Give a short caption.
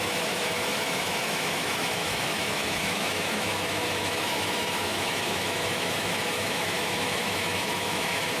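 Sawmill band saw cutting lengthwise through a wadang (bayur, Pterospermum javanicum) log: a loud, steady, mostly high-pitched sawing noise with a faint steady hum beneath it, unchanging throughout.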